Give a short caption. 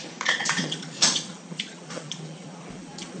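Cooked Dungeness crab being eaten by hand: shell cracking and snapping in scattered sharp clicks as it is bitten and pulled apart.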